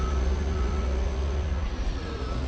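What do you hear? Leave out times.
LGMG CMT96 off-highway dump truck reversing: its back-up alarm beeps at an even, steady rate over the running diesel engine.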